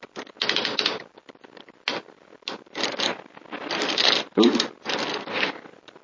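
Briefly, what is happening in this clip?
Handcuffs being put on and ratcheted shut: irregular bursts of rapid metallic clicking, mixed with clothing rustling close to a body-worn camera.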